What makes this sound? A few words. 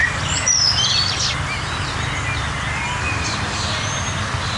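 songbird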